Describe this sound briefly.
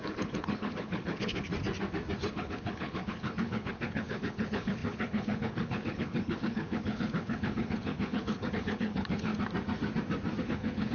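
Steam locomotive working a train in the distance.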